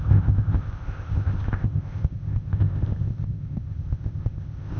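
An off-road vehicle driving along a rough gravel track: a loud, steady low rumble of engine and tyres on the gravel.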